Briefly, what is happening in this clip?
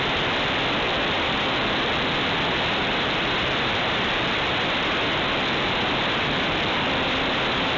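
Loud rushing airflow over the onboard camera of a ParkZone Radian electric glider in flight, with the faint steady whine of its brushless motor and propeller beneath.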